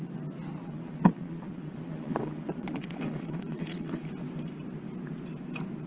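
A fishing rod and spinning reel being handled in a kayak: one sharp click about half a second in and a few fainter ticks later, over a steady low rush of wind and water.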